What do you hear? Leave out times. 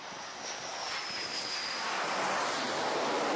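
Carrier flight-deck aircraft noise with wind buffeting the microphone, cut between several shots.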